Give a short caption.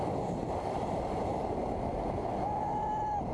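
Wind rushing hard over the microphone as a rider swings through the air on a canyon swing rope.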